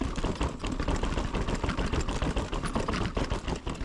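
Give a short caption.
Mountain bike clattering fast down a stone-flagged, rocky path: a dense, rapid rattle of tyres knocking over the stones and the bike shaking, over a low rumble.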